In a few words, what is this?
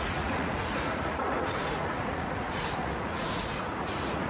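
spray can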